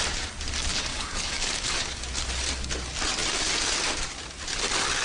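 Gift wrapping paper crinkling and tearing as a present is unwrapped by hand, in irregular rustles that are loudest a little after halfway.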